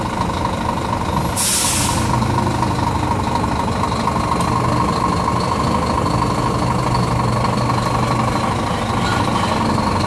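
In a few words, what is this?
truck engine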